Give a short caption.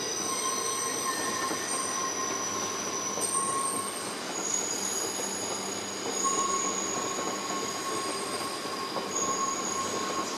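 Coupled E2 and E3 series Shinkansen sets rolling past at depot speed, their wheels squealing on the rails in several high, steady pitches that come and go and overlap, over a steady rumble of wheels on track.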